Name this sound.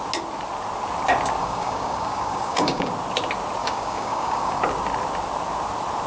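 wrench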